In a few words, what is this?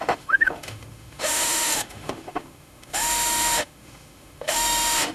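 cordless drill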